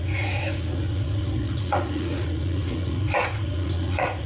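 Chef's knife cutting zucchini on a wooden cutting board: three sharp knocks of the blade on the board, the first about two seconds in and the next two coming closer together. A steady low hum runs underneath.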